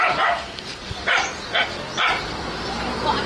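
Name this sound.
dog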